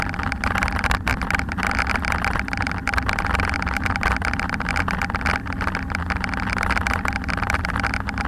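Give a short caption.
Steady wind rush on an action camera's microphone, mixed with the rumble of a bicycle rolling over brick paving.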